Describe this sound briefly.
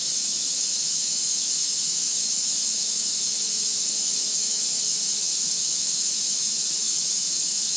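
Steady high-pitched hiss that never pauses or changes.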